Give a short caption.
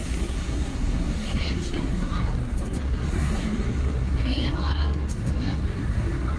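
Steady low rumble of a car driving on an asphalt road, heard from inside the cabin, with people's voices talking over it.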